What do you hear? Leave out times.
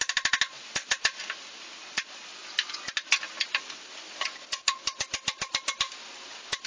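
Claw hammer striking a steel crowbar wedged between pallet boards, in quick runs of sharp metallic blows with short pauses, prying the pallet apart.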